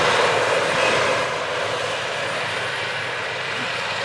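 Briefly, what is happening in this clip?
John Deere 9630T track tractor's 13.5-litre turbocharged six-cylinder diesel running steadily under load while pulling a high-speed tillage disk.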